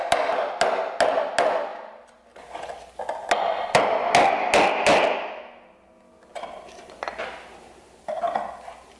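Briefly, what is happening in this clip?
Mallet striking a chisel into wood, chopping out the waste of a bridle joint's open mortise.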